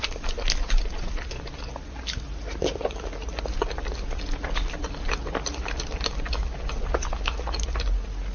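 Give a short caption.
Close-miked chewing and wet mouth clicks of a person eating bread and curry by hand, with many short sharp clicks throughout.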